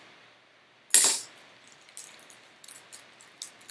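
A clear plastic card stand set down hard on a tabletop: one sharp clack with a brief ringing tail about a second in. Faint light clicks of cards being handled follow.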